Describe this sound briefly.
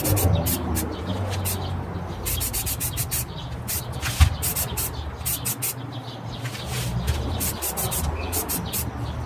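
Aerosol spray paint can hissing in many short, quick bursts as light coats of paint go onto a rifle, over a low rumble and some handling knocks.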